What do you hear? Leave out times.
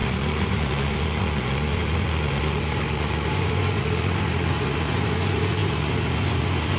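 Farm tractor engine running steadily in a low, even drone while the tractor puddles a flooded paddy field.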